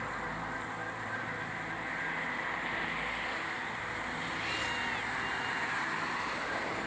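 Road traffic: cars driving past, a steady rush of engine and tyre noise.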